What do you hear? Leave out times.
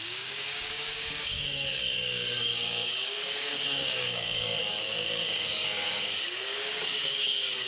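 Angle grinder with a cutoff disc cutting through rusted sheet steel of a car body panel; the motor's pitch repeatedly sags and recovers as the disc bites into the metal and eases off.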